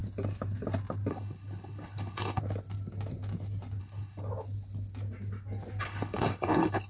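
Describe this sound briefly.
Old potting soil being scraped and picked out of a bonsai's root ball with a small hand tool: a continual patter of fine scratches and crumbling soil dropping onto the tabletop.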